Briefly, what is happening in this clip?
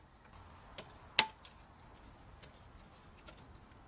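Scattered sharp clicks and light knocks of a computer's logic board, ribbon cable and metal chassis parts being handled and fitted together.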